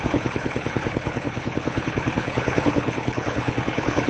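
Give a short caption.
The engine of a mobile circular sawmill running steadily with an even, rapid pulse.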